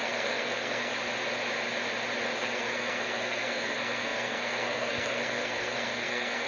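Steady rush of air with a low electric hum from a running fan-type electric blower, unchanged throughout.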